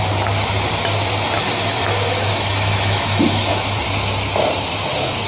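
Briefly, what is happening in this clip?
Tomato and spice masala sizzling gently in a pan, with light scraping and faint ticks as onion paste is added and stirred with a wooden spatula.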